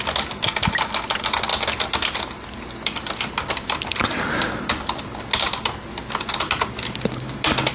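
Computer keyboard being typed on: a run of quick, irregular keystrokes, faint, with a short pause about two and a half seconds in.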